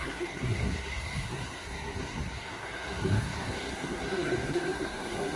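E217 series electric train rolling slowly past, its running gear and motors giving a steady hum with several held tones. Three evenly spaced low thumps come from the wheels.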